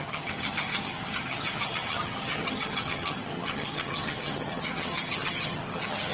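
Electric flopping-fish cat toy running: a steady low motor hum with runs of rapid clicking.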